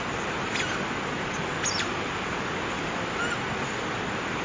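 Rushing river water over rocks, a steady hiss, with a few short high bird chirps about half a second in, around one and a half seconds in and near three and a half seconds in.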